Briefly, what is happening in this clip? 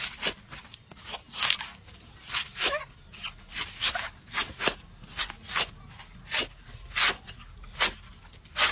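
Meat cleaver shaving and chopping the green husk off a fresh king coconut.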